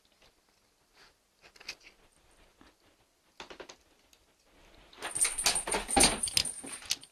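A cat playing with a small sparkly silver ball makes soft scattered taps and rustles. About five seconds in comes a two-second run of rapid rattling clicks with a high ringing tone over them, the loudest part.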